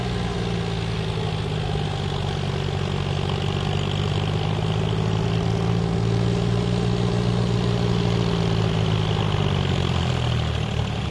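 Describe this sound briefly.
John Deere tractor's diesel engine running as it pulls through deep mud, puddling a flooded paddy field on cage wheels.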